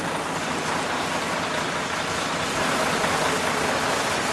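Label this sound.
diesel engine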